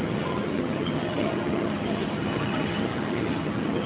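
A steady, unbroken high-pitched trill of the kind a cricket makes, over faint low background noise.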